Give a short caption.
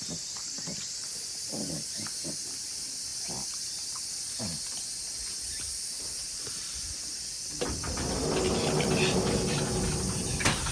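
Steady high-pitched insect chorus in the background, with faint soft scuffs.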